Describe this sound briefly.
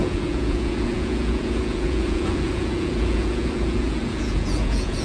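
Heavy downpour pattering on a car's roof and windshield, heard from inside the cabin, with the wipers sweeping and the car's tyres and engine running underneath.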